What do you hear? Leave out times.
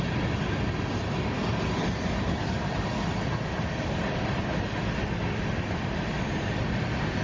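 Freight train tank cars and covered hoppers rolling steadily past at close range: a continuous rumble and clatter of steel wheels on the rails, with a faint high wheel squeal now and then.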